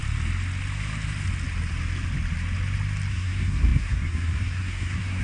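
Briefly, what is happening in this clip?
Nissan Patrol off-roader's engine running at low revs as it crawls up a rocky track.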